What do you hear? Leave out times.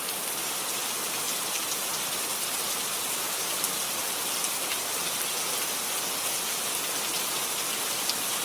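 Heavy rain falling steadily: a dense, even hiss with the small ticks of single drops splashing.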